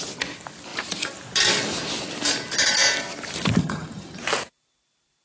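Scattered clinks, knocks and rustling handling noise, cutting off abruptly to dead silence about four and a half seconds in.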